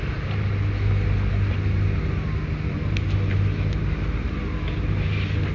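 Steady low hum of a running motor, with a few faint clicks.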